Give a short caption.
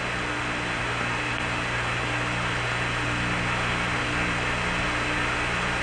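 Background noise of the Apollo 11 air-to-ground radio link with no one talking: steady hiss and a low hum, with a low tone that pulses on and off in a steady rhythm.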